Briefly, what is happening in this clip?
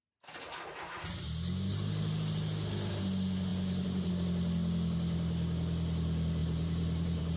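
Turbocharged Nissan Hardbody pickup's engine starting from cold on a newly fitted Walbro 255 high-flow fuel pump.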